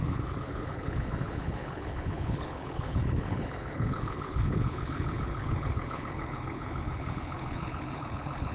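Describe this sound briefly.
Tractor engine running, heard from outside with an uneven rumble.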